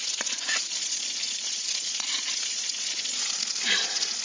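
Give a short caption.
A steady sizzling hiss, with scattered clinks and scrapes of a steel spoon against a steel plate and pot as mutton curry is served.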